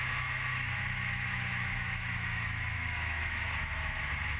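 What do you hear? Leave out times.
Triumph Trophy motorcycle engine under way on the road, its pitch rising and falling several times as the rider speeds up, changes gear and eases off. Strong wind rush on the bike-mounted microphone runs underneath.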